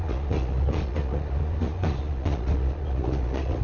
Al Bab Al Gadid WA Mansha, Qism Moharram Bek, Alexandria Governorate, Égypte - Départ intérieur train